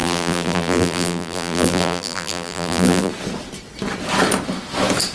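A rubberized canvas Swiss military surplus rucksack being handled and rustled as a wool blanket is stuffed into the bottom, with a thump about three seconds in and a few light clicks of buckles or hardware near the end.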